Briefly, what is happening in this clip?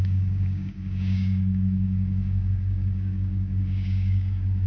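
Hydraulic elevator with a Leistritz Hydraulik power unit running as the car travels between floors: a steady low hum with a few overtones.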